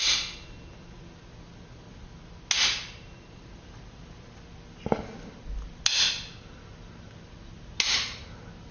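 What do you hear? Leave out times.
Wall light switch flipped off and on repeatedly.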